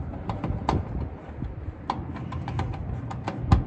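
Light, irregular clicking and tapping of a metal hand tool and spade connectors against the terminals of an HVAC dual run capacitor, a few clicks a second.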